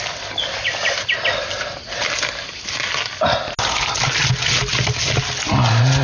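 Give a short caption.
Bare hands scooping and slapping thick wet mud while digging out a hole.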